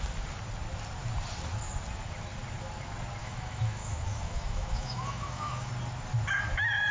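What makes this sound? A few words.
rooster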